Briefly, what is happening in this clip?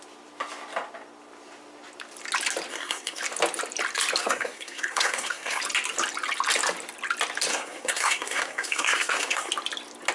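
Water splashing as hands rub raw chicken wings in a plastic bowl of water.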